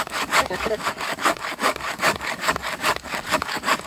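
A 28-inch bow saw cutting through a birch log, pushed and pulled by two people together in quick, even strokes at about four a second.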